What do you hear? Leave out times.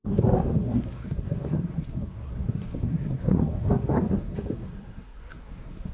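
Wind buffeting the microphone in uneven low rumbling gusts over floodwater flowing through a rice paddy.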